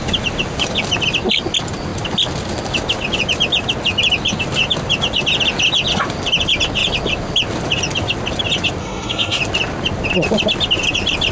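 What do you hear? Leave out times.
Two-and-a-half-week-old chicks peeping constantly in quick, high cheeps.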